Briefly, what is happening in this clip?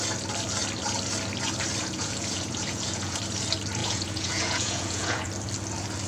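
Wheat flour bubbling and sizzling in hot ghee in a steel kadhai while it is roasted and stirred with a steel spatula: a steady crackling hiss, with a low steady hum underneath.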